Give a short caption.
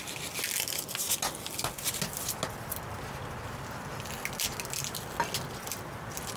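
A kitchen knife knocks on a wooden chopping block as raw beef is cut, in irregular single sharp knocks.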